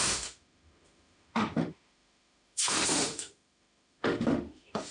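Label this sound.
nail gun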